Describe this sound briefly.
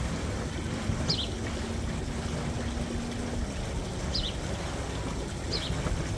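Water trickling and swishing as a long-handled brush scrubs the floor of an inflatable Lay-Z-Spa hot tub.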